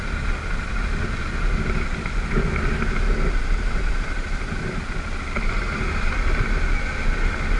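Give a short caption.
BMW F650GS motorcycle engine running at a steady cruise on a gravel road, with a constant low wind and road rumble under the engine drone.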